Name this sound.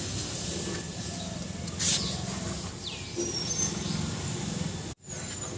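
bird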